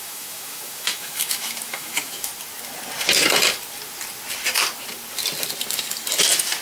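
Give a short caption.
Small hand work at a model-building bench, handling a photo-etch fret and kit parts: a few sharp clicks and taps.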